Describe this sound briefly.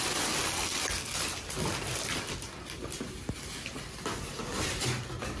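Gift packaging rustling and crinkling as it is opened by hand, in irregular soft rustles with a few light clicks.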